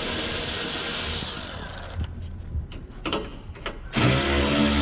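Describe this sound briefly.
Milwaukee cordless electric ratchet running in three long stretches with short pauses between, spinning out 8 mm bolts.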